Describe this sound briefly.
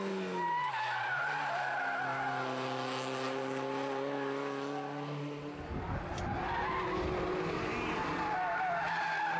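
Hill-climb race cars' engines revving hard up the mountain road, pitch climbing through each gear and falling at each shift and lift for the corners.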